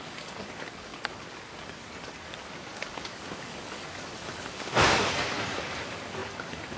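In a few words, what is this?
rain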